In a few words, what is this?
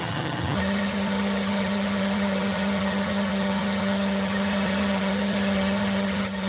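lathe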